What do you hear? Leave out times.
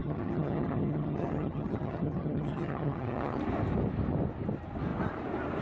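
Boeing AH-64 Apache attack helicopter's rotor and twin turbine engines during an aerobatic display flight, a steady loud rotor noise that shifts in pitch as the helicopter manoeuvres, with a public-address voice mixed in.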